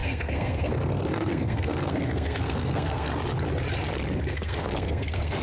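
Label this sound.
car engine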